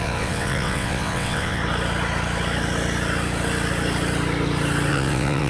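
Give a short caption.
Pressure washer running steadily, its high-pressure jet hissing as it blasts dirt off concrete.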